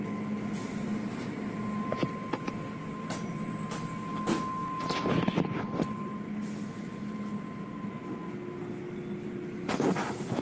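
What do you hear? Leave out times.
Automatic car wash tunnel machinery running with a steady hum and a thin steady whine.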